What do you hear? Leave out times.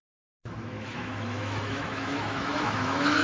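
A car engine revving hard and unevenly while its spinning tyres burn out in clouds of smoke.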